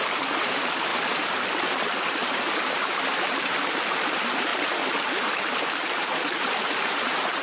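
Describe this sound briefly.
Small rocky stream spilling over a low ledge of stones into a shallow pool: a steady rush and splash of water.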